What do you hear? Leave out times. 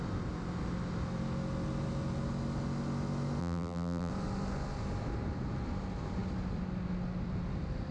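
Kawasaki Z650's parallel-twin engine running under way, its note rising and falling as the throttle opens and closes, over steady wind noise.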